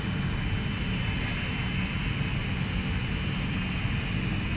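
PVC roof tile production line machinery running: a steady mechanical drone with a low hum and a faint steady high whine above it.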